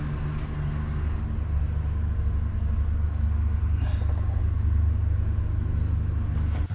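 A steady low rumble that stops suddenly near the end.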